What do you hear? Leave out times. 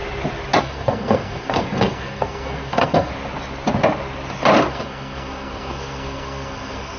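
Irregular sharp clicks and knocks of tools and parts being handled in a car's engine bay while the throttle body area is taken apart. A steady low hum runs underneath.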